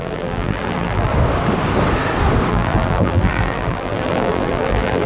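Water rushing and splashing past the hull of an outrigger canoe as it surfs a wave, with wind buffeting the microphone in a steady rushing roar.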